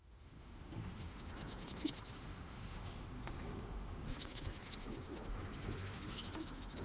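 A high, rapidly pulsed animal trill sounds twice, the second bout longer and fading away, over a low rumbling outdoor background.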